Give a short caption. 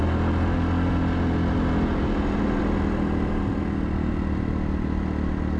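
Royal Alloy GT150 scooter's single-cylinder engine running under way.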